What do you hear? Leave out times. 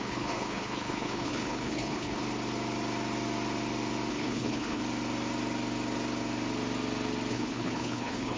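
Small DuroMax gasoline engine running steadily, driving the hydraulic pump of a jet-engine starter rig.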